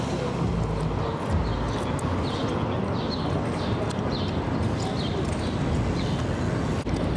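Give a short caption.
Steady city street traffic noise with the low rumble of passing cars.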